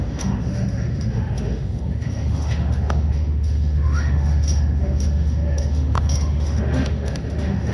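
Casino table ambience: voices talking in the background over a steady low hum, with scattered clicks of cards and chips being handled. The sharpest click comes just at the start.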